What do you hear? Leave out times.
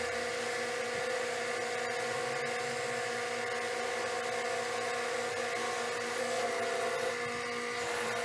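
Lathe motor running steadily with buffing wheels spinning on the spindle while an Alumilite pen tube is buffed against them.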